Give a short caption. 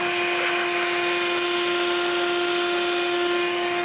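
Black & Decker PD1200AV handheld car vacuum switching on.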